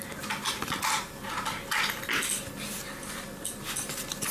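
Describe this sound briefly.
Captain Tsubasa trading cards handled and sorted by hand: irregular light clicks and slides of card stock against card, with a few sharper taps as cards are squared or set down.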